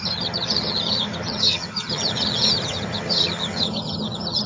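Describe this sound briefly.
A brood of week-old chicks peeping continuously, many short high chirps overlapping, over a steady low hum.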